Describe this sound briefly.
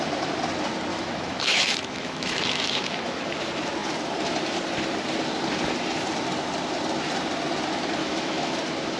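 Clothing rustling in bursts as garments are pulled from a pile and held up, over a steady low mechanical hum.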